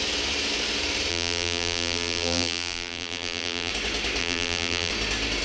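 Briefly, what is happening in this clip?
New STIHL top-handle chainsaw's two-stroke engine running steadily at idle on its first run.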